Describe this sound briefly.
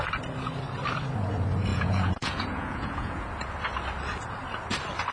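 Roof slates clicking and knocking as they are prised off and handled, in choppy fragments with abrupt cuts.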